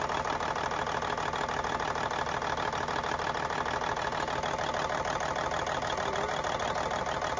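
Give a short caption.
Cummins N14 Celect Plus inline-six diesel idling steadily with a rapid, even clatter. The engine has a faulty injector that the owner blames for rough running and a vibration.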